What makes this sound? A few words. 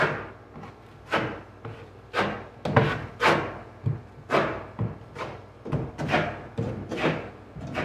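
taping knife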